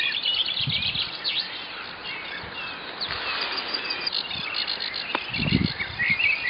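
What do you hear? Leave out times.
Songbirds chirping and singing, several short calls and warbles overlapping, with a few low rumbles now and then.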